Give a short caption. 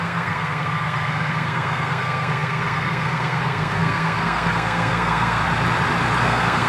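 JR East KiHa 100 series diesel railcar pulling away.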